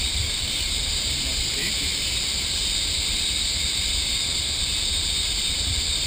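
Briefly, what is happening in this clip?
Steady, high-pitched chorus of rainforest insects.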